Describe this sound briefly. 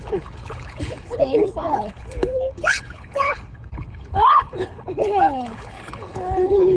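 Young children's voices chattering and squealing, with splashing in shallow river water.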